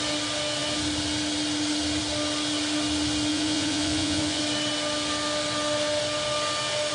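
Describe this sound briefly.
CNC router spindle running steadily while its bit carves a decorative profile into a solid wood door panel: a constant machine hum with the hiss of wood being cut.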